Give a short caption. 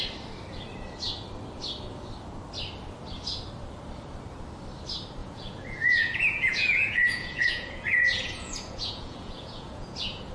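Songbirds singing.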